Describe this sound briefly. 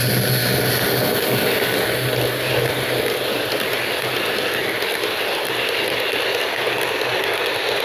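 H0 scale model freight train rolling past on its track: a steady rumble of the wagons' wheels with a dense run of light clicks.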